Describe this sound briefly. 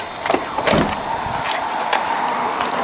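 Clicks and knocks from pulling the hood release and handling the 2000 Jeep Cherokee.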